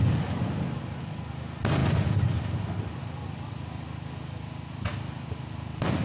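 Aerial fireworks shells bursting: the rumbling tail of a blast at the start, a loud bang about two seconds in that rumbles on for a second, a smaller crack about five seconds in and another sharp bang just after six seconds.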